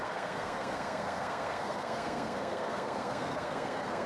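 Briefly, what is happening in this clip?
A Class 66 diesel-hauled freight train of enclosed car-carrier wagons running past, wheels clattering on the rails.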